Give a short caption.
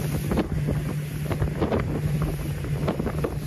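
Motorboat under way on open water: the engine runs with a steady low hum, heavy wind buffets the microphone, and water spray and splashing come off the hull.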